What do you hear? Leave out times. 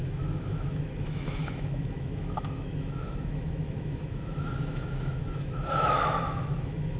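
Steady low rumble inside a parked car's cabin.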